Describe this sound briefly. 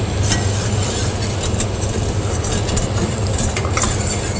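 Wire whisk stirring caramel sauce in a stainless steel saucepan.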